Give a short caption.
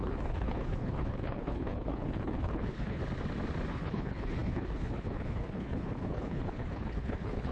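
Wind noise rushing over the camera microphone while riding a KTM 390 Adventure motorcycle, its engine running steadily underneath.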